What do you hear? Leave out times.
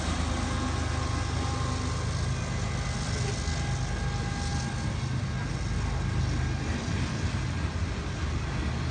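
Freight train passing close by.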